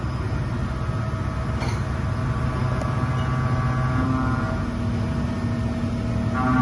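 Mazak FH-4800 horizontal machining centre running with flood coolant spraying over the cut: a steady machine hum with several high, steady whining tones. The whine grows a little louder shortly before the end.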